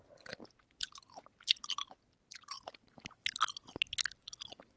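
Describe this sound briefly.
Close-up chewing of fresh, juicy cherries: wet bites and mouth clicks in bursts, with short pauses between mouthfuls.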